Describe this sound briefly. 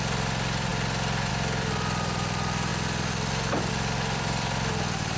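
Small engine driving the hydraulic pump of an M-50 stone splitter, running steadily, with its note shifting slightly a couple of times.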